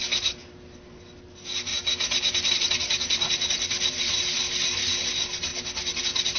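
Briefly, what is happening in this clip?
Rapid back-and-forth scrubbing by hand on the metal parts of a Lennox pulse furnace's air flapper valve, cleaning off deposits that keep the flapper from opening and closing properly.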